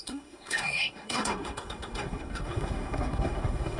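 Metal squeaking and a loud clank about one and a half seconds in as the door of a small sheet-metal wood stove is shut, then a steady low rumble of the freshly lit fire drawing hard in the firebox.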